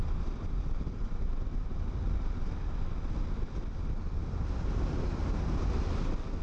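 Steady wind rushing and buffeting over the microphone of a motorcycle moving at road speed, with the bike's running noise underneath.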